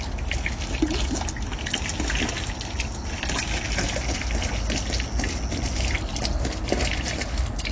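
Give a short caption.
Water at a pond's surface: small irregular clicks, drips and splashes, the sound of a carp sucking in floating feed pellets, over a low steady rumble.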